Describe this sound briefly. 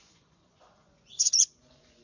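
Sunbird (sogon) calling.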